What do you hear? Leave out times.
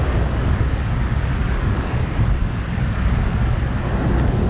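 Steady low rumble of wind buffeting the microphone over rushing, churning river water, heard from a boat on the water.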